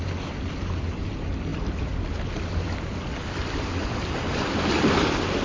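Small waves washing and splashing against jetty rocks, with a louder wash about five seconds in, over a steady low rumble.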